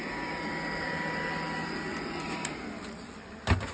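Electric bee smoker's fan motor whirring steadily with a thin whine, cutting off a little past halfway; about a second later, a single sharp knock as the smoker is set down on a wooden hive lid.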